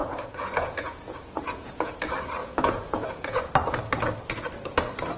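Wooden spatula stirring and scraping crumbly mock crab roe around a wok, in quick, irregular strokes several times a second, over light sizzling from the hot oil.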